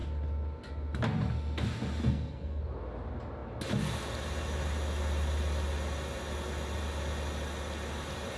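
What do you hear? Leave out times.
ECOFILL HT1 aseptic bag filler running with a steady low hum and a few short hisses.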